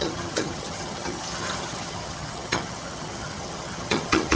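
Ladle stirring a thick taro-and-mutton curry in a pot as the masala sizzles in oil while it is fried down. Near the end, a quick run of clicks as the ladle knocks against the pot.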